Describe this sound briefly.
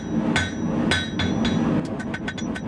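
Hand hammer striking red-hot 1095 high-carbon steel on an anvil while forging a knife tang.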